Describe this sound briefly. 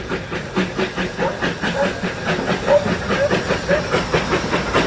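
Small steam tank locomotive approaching with a train of vintage carriages, its exhaust beating steadily with a hiss of steam and growing louder as it nears.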